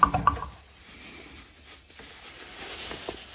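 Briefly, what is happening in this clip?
Metal tools clinking and scraping against the engine's governor shaft area as a new oil seal is worked onto the shaft.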